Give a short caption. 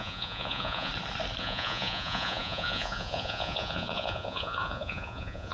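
Water bubbling in a glass beaker bong as a long hit is pulled through it: a steady stream of small gurgling pops.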